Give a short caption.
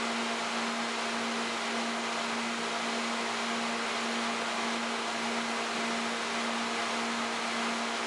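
Loud, steady hum and rush of the lobster warehouse's pumps, running without change, with a constant low drone under the noise.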